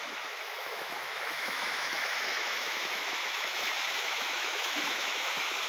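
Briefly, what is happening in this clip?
Small creek running, a steady rush of water.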